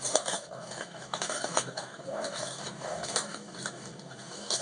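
Christmas wrapping paper and tape on a small gift box being picked at and torn open by hand, giving irregular sharp crackles and ticks.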